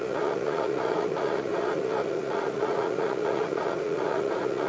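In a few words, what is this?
baby monitor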